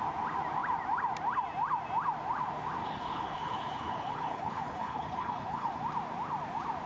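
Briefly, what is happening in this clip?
A siren holding a steady tone.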